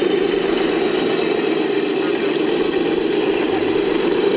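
A steady, unbroken low hum with no clear rise or fall, and faint voices in the background.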